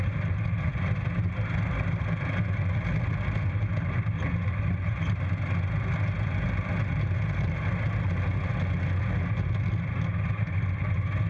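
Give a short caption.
Racing lawnmower engine running steadily under load, heard up close from a camera mounted on the mower. It is one loud, even drone with little change in pitch.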